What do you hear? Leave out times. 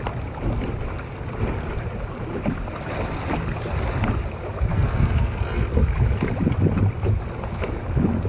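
Wind rumbling on the microphone over rushing, splashing water around a Sunfish sailing dinghy.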